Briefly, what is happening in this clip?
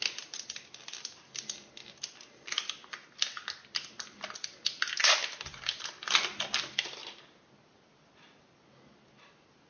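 Small plastic toy parts and their plastic wrapper being handled by hand: a few scattered clicks.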